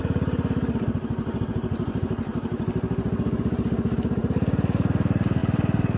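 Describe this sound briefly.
Motorcycle engine running while riding.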